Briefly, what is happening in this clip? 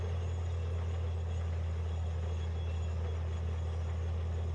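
Truck-mounted borewell drilling rig running steadily under load while drilling, its engine giving a deep, unchanging drone, mixed with the rush of the bore being flushed out around the drill pipe.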